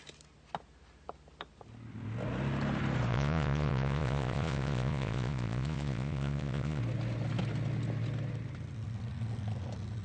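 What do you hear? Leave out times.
A vehicle engine running steadily with a low hum.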